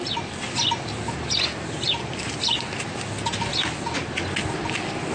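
Small birds chirping repeatedly, faint. About two-thirds of the way through come two sharp knocks from a hand shovel striking the packed earth.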